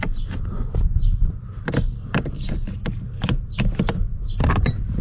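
Chrome sockets clicking and clinking as they are lifted out of and pressed back into a plastic socket-set case. An irregular run of short knocks, some with a brief metallic ring.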